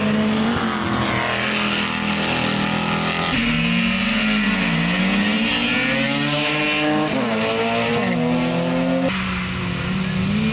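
Car engines revving hard, their pitch sweeping up and down over and over, with tyres squealing through burnouts and drag launches. The sound changes abruptly twice.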